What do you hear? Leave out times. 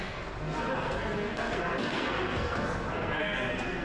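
A futsal ball being kicked and bouncing on a hard sports-hall floor, with players shouting and calling across the echoing hall.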